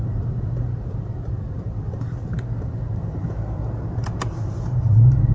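Car engine running at low revs, heard from inside the cabin as a steady low hum that grows louder about four and a half seconds in. A few light clicks come around the middle.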